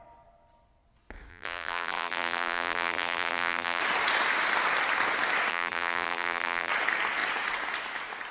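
The last marimba note rings out and fades. About half a second in, the audience breaks into applause, which holds steady and tapers off near the end.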